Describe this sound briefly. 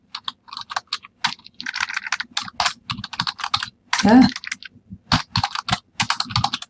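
Typing on a computer keyboard: a steady run of key clicks at an uneven pace as a search query is entered.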